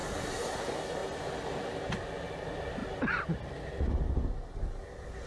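A steady roar from the air just after two Igla shoulder-fired missiles were launched nearly simultaneously, fading slowly. A few low bumps on the microphone come about three and a half seconds in.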